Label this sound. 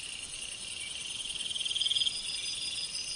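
insects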